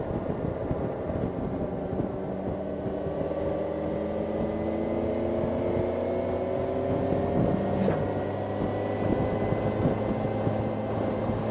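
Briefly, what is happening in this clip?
Motorcycle engine running on the move, with wind rushing over the bike.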